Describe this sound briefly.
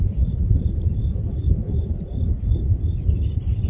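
Insects trilling.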